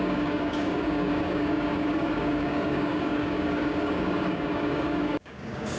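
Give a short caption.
KOCH UNIFLEX select.line CNC through-feed drilling machine running, a steady industrial hum of several tones.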